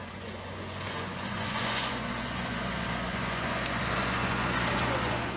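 Utility vehicle's engine running as it drives along a dirt road, a steady low hum under a broad rushing noise that grows louder over the first two seconds and drops away near the end.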